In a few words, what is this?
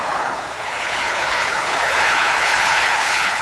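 train horn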